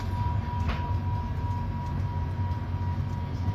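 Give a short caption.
Stadler Citylink Class 399 tram-train running along mainline track, heard from its driver's cab: a steady low rumble of wheels on rail with a steady high whine, and a few sharp clicks.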